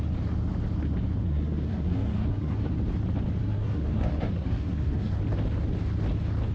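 Wind rushing over the microphone of a camera on a moving vehicle, over the steady low drone of its engine and tyres on the road.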